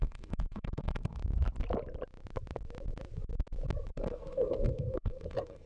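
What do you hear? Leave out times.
Muffled underwater sound from a waterproof pocket camera submerged in a swimming pool: low rumbling with many sharp knocks and clicks as water moves and hands handle the camera.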